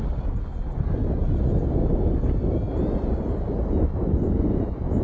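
Wind buffeting the microphone in a loud, steady rumble, with the faint wavering whine of a small FPV racing quadcopter's electric motors above it.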